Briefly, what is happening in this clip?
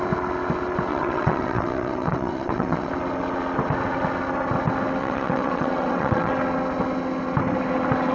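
Aerial firework shells bursting.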